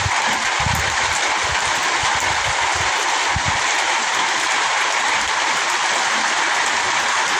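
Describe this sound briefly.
Steady downpour of rain on garden plants and into a water-filled rain barrel.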